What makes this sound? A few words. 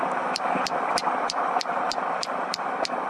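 machine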